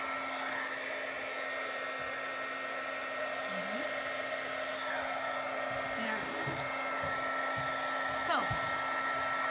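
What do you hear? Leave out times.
Handheld craft heat tool (embossing-style heat gun) switching on and blowing hot air steadily: an even rush of air with a constant motor whine, noisy. It is drying a freshly brushed coat of chalk paint.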